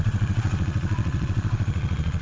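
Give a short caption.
NK400 motorcycle's 400 cc parallel-twin engine idling steadily through an aftermarket Akrapovic silencer.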